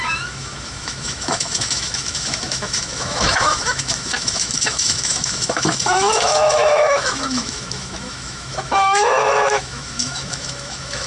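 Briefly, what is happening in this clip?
Backyard chickens, hens and roosters together, clucking and calling.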